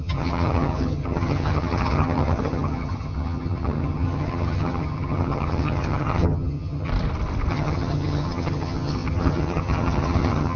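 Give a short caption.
Mountain bike descending a dirt trail: tyres and bike rumbling over the rough ground while wind buffets the camera's microphone, with a few brief dips in the noise.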